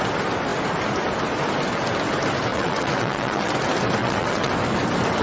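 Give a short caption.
Steady rain falling.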